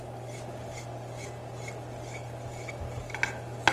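Toothed wheel being screwed by hand onto the threaded drive shaft of a hand corn sheller: a faint rubbing tick with each turn, about two a second, then a few sharper clicks near the end as it seats.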